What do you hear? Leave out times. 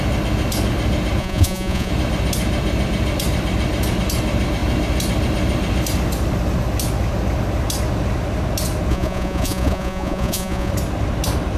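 GE B23-7 diesel locomotive's 12-cylinder engine running with a steady low rumble as the locomotive moves slowly with its train.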